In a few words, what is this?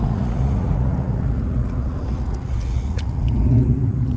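vehicle engine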